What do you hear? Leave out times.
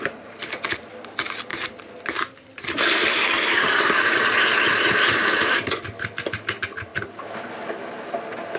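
A scoop scraping and clicking in a tub of powdered oxygen stain remover.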